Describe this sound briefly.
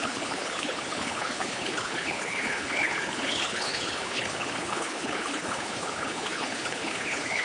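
Steady running water, a trickling, stream-like flow, with short high chirps now and then.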